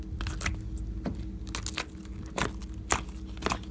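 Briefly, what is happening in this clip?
Sticky glossy slime being pressed out of a plastic heart-shaped mould and squeezed and stretched by hand, giving sharp, irregular clicks and crackles.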